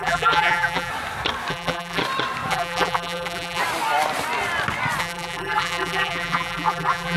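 Scattered voices of players and spectators calling across an open soccer field, with two sharp knocks, one about one and a half seconds in and one about four and a half seconds in.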